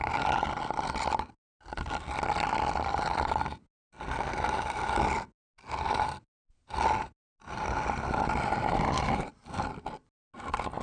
Sound effects > Natural elements and explosions
Rock sliding
A medium sized rock slinding on concrete